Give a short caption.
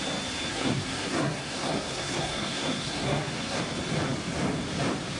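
SNCF 141R 2-8-2 steam locomotive pulling away: first a steady hiss of steam.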